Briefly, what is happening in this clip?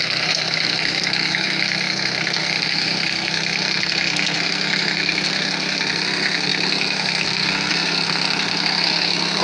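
Kubota B1600 compact tractor's three-cylinder diesel engine running at a steady speed as the tractor drives forward.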